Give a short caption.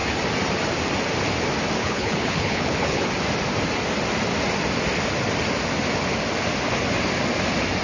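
Whitewater rapids of a mountain river rushing over and between boulders: a loud, steady wash of water noise.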